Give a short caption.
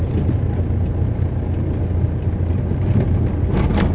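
Engine and road noise of a car driving slowly in town, heard from inside the car.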